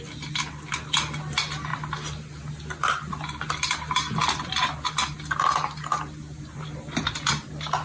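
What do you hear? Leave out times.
German shepherd puppies eating dry kibble from a stainless steel bowl, with irregular crunching and clicking bursts over a steady low hum.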